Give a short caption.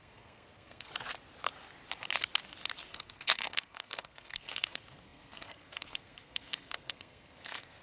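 Plastic cracker wrapper being opened and handled, crinkling.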